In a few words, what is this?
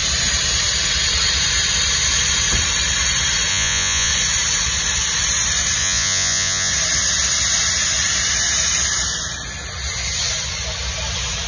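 hiss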